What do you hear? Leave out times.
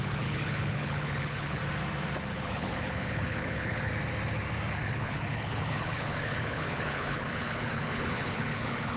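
Heavy diesel machinery engine running steadily under load, as a hydraulic pile driver's crane lifts and places concrete piles.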